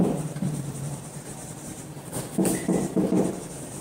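Marker pen writing on a whiteboard: a few short strokes, one just after the start and a quick run of them in the second half.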